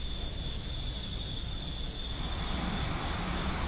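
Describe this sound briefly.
Autumn night chorus of crickets, bell crickets (suzumushi) among them, singing steadily at a high pitch, several insects at slightly different pitches.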